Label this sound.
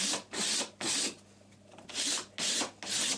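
sandpaper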